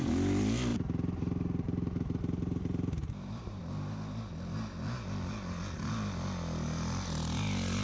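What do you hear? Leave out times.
Dirt bike engine being ridden hard, its pitch rising and falling repeatedly as the rider works the throttle.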